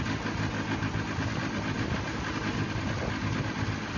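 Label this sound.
bulldozer engine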